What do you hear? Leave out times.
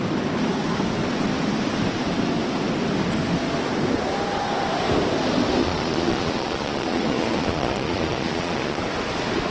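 Whitewater rapids rushing loudly and steadily around an inflatable raft as it runs the rapid.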